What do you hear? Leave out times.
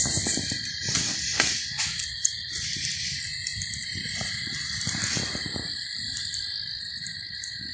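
A steady chorus of night insects trilling at two high pitches, with a brief hiss and a few sharp pops from a wood campfire burning down to coals.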